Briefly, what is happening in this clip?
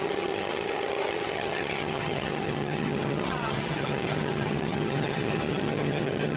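Transit Steamer Line tour boat under way: a steady engine hum with water wash.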